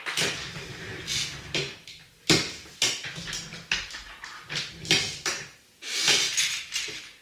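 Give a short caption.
Small plastic LEGO pieces clattering and clicking as hands rummage through a plastic parts tray and handle bricks on a baseplate, in irregular bursts.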